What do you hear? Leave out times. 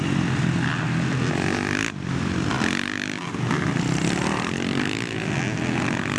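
Motocross motorcycles racing, their engines revving up and down as the riders work through the track.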